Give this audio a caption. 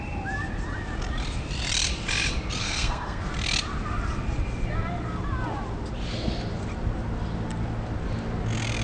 Soundscapes > Urban
Urban Ambience Recording in collab with EMAV Audiovisual School, Barcelona, November 2026. Using a Zoom H-1 Recorder.